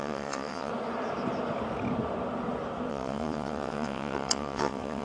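Steady mechanical drone with a constant low hum, mixed with wind on the microphone. Two sharp clicks about four and a half seconds in.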